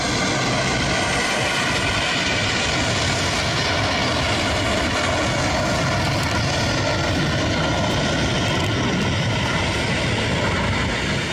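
Embraer 190 jet airliner's twin turbofan engines at takeoff power during the takeoff roll and rotation: a loud, steady rushing noise with steady whining engine tones above it, easing slightly near the end.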